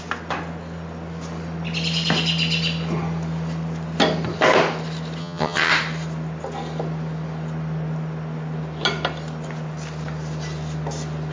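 A drawer board being fitted and clamped into a dovetail jig: scattered clicks, knocks and scrapes of wood and metal, two louder ones about midway, over a steady low hum. Two short chirping bursts come in, one early and one at the end.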